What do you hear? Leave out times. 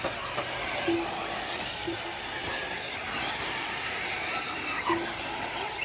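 Several 1/8-scale nitro RC truggies racing, their small glow engines buzzing and revving up and down at shifting pitch.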